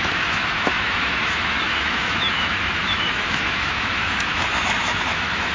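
Steady rushing hiss of open mountain air, with a few short, high, falling bird chirps about one and a half to two and a half seconds in and a single click about half a second in.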